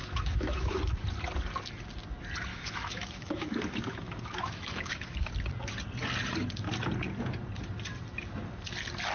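Water poured from a plastic jug and buckets into shallow clay bowls, trickling and splashing, with small knocks of plastic and clay against each other.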